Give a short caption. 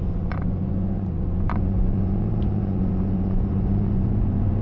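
Ram 3500 heavy-duty pickup heard from inside the cab while accelerating onto the highway.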